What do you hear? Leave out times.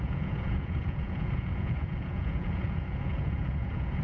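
Pesa Dart ED161 electric multiple unit heard from inside the carriage while running at speed.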